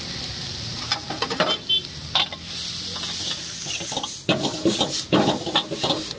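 Noodles and vegetables frying in a black iron wok, sizzling steadily while a steel ladle stirs and tosses them. The scraping and clanking of the ladle against the wok come sparsely at first and turn frequent and loud from about halfway through.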